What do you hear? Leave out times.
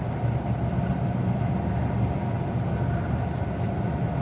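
Steady low hum inside a parked car's cabin: the car idling with its air conditioner running.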